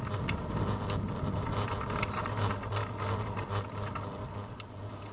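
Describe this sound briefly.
Riding noise from a bicycle on asphalt, picked up through a handlebar-mounted GoPro Hero 2 housing: a steady low rumble and wind, with many small rattles and clicks from the bike and mount.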